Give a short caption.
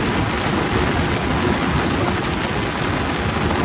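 Steady wind rush buffeting the microphone of a motorcycle riding at high speed, with the engine's steady note faintly underneath.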